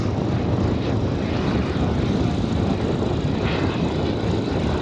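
Large-scale radio-controlled jet airliner models in flight, including a VC10 powered by four Wren Super Sport model jet turbines: a steady, even rushing drone with a faint high whine.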